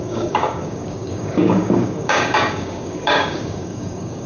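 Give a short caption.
Ammonium hydroxide poured from a plastic bottle into a glass beaker.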